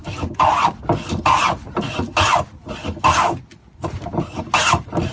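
Metal jack plane shaving the corner of a wooden block, taking off large shavings. It makes seven quick rasping strokes, about one a second, with a short pause a little past halfway.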